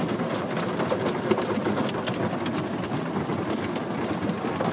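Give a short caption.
Belanger tunnel car wash working over a car: a steady wash of water and machinery, with many quick knocks and rattles throughout.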